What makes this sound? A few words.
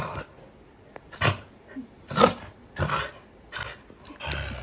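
dog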